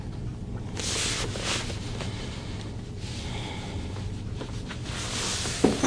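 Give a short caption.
A man breathing audibly through a face mask during a pause.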